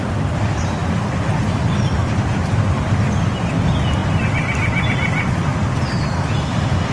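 Steady low rumbling noise of rain. A faint bird trill of about six quick notes comes about four and a half seconds in, with a few fainter chirps around it.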